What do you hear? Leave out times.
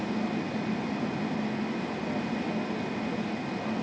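Jet airliner cabin noise heard from a window seat.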